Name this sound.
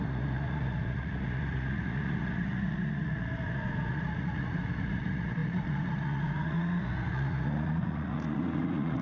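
motorcycle engine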